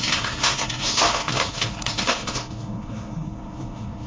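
A stack of hockey trading cards being flipped through by hand: a quick run of light card flicks and slides for about the first two and a half seconds, then quieter handling.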